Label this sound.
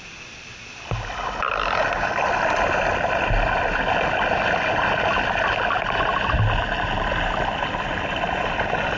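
water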